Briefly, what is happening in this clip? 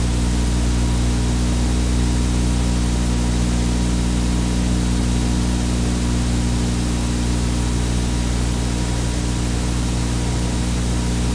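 Steady hiss with a low electrical hum under it and no programme sound: the noise floor of an old analogue video or tape transfer.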